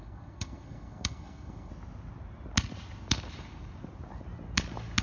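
Fireworks going off: about six sharp bangs at irregular intervals, the loudest two in the middle.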